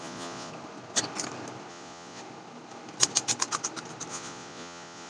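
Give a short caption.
Crisp panipuri shells cracking and crunching as they are broken open and eaten.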